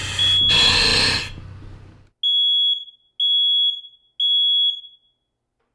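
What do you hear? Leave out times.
Smoke alarm sounding its alarm.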